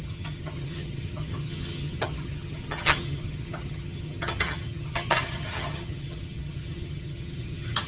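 Scattered sharp metallic clicks and clinks as the leftover seam strip of an old door skin is rolled up with pliers and peeled off a steel door shell, over a steady low rumble.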